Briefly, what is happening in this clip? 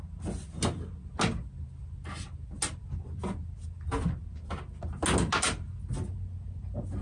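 Hand tools and plastic RC car parts being picked up and set down as a worktable is cleared: irregular light clicks and knocks.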